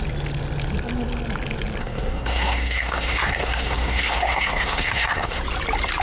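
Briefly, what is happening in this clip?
Rice-rinsing water: cloudy rinse water trickles steadily out of a tilted pot over a hand.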